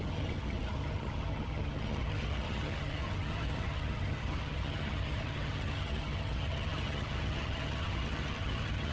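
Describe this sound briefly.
Onboard sound of a vehicle driving along a road: a steady engine hum under heavy wind rumble on the microphone.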